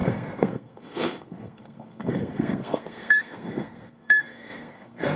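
Workout interval timer giving three short countdown beeps about a second apart, signalling the end of a rest period and the start of the next exercise. Short bursts of noise fall between the beeps.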